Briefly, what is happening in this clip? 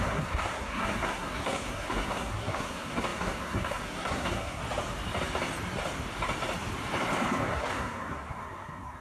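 Freight wagons rolling past on the rails: first a quieter low rumble.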